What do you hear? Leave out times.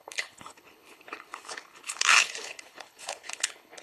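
Close-up eating sounds: a person biting and chewing a crispy fried chicken sandwich and fries, with wet clicking mouth sounds and bursts of crunching.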